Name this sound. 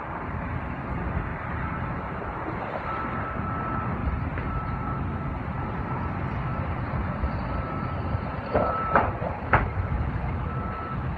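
rumble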